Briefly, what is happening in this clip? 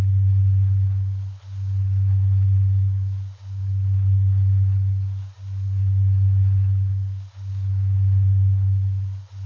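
Low sine tone near 100 Hz, a delta brainwave-entrainment (binaural beat) sleep tone.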